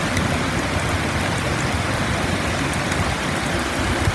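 Heavy rain falling steadily, an even hiss.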